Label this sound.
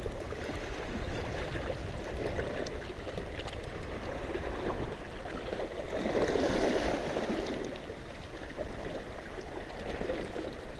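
waves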